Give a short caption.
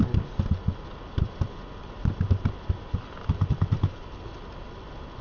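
Computer keyboard being typed on: several quick bursts of key clicks with short pauses between them.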